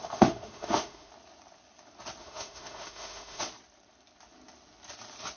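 Plastic oven roasting bag crinkling and rustling as a hand handles it in a baking dish, with two sharp knocks about half a second and a second in, followed by scattered lighter clicks and rustles.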